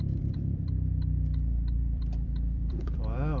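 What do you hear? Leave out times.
Steady low drone inside the cabin of a 2001 Saab 9-5 Aero rolling slowly in a low gear, its turbocharged four-cylinder engine and tyres heard from inside the car.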